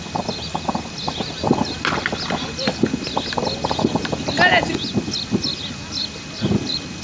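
Open-air cricket match sound as a ball is bowled: scattered light knocks and taps, with one sharp crack right at the end.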